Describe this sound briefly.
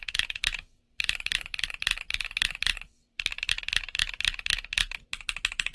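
Fast, continuous typing on a stock Portico68 BL mechanical keyboard with MMD Princess linear switches (53 g) and PBT dye-sub keycaps: a dense run of key strikes.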